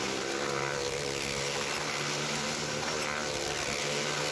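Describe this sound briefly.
Several motorcycle and car engines running together at high, steady revs as they circle inside the wooden well-of-death drum. They make a continuous layered drone of several pitches.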